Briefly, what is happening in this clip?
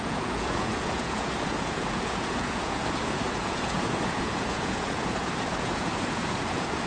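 A shallow stream running over stones.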